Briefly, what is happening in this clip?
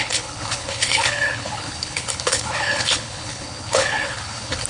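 Chickens squawking and clucking.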